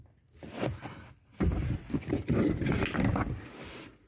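Hands handling the cabin air filter and its plastic housing: scattered light plastic clicks and rustling, starting about one and a half seconds in after a nearly quiet start.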